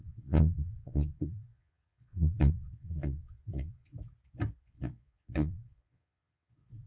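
Knife knocking against a wooden board while a bluegill is cut up: about a dozen irregular sharp knocks with a dull thud, stopping shortly before the end.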